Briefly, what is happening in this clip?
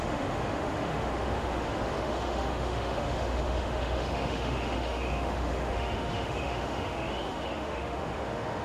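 Steady noise of heavy road traffic.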